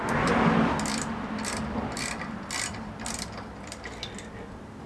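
Ratchet wrench with a 10 mm socket clicking as a bolt is turned out, the pawl clicking about twice a second.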